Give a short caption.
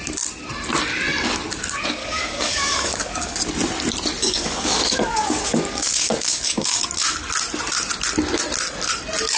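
Panipuri being eaten: crisp puri shells cracking and crunching, mixed with clinks of cutlery and dishes.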